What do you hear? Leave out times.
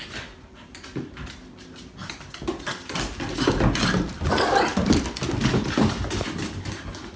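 Two dogs, a boxer-lab mix puppy and a cairn terrier mix, playing rough.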